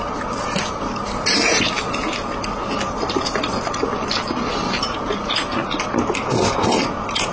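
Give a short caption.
A person chewing food close to the microphone, with irregular wet mouth clicks and smacks, over a steady faint background hum.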